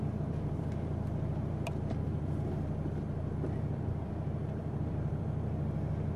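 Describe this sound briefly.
A car engine idling with a steady low hum, with a few faint clicks now and then.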